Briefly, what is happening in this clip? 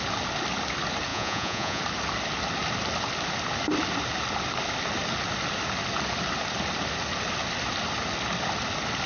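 Water splashing steadily from a tiered stone fountain, its jets and overflow falling into the basin. Two sharp knocks stand out.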